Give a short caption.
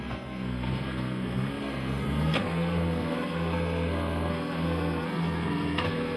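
A JCB 1CX compact backhoe loader's engine running and revving as the machine works, its pitch shifting as the load changes.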